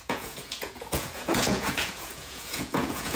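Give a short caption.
A cardboard shipping box being cut and pulled open by hand: packing tape slit and torn, and the cardboard flaps scraping as they are pried apart, in several short ripping and scraping sweeps.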